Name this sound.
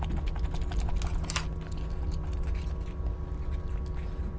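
kitchen utensils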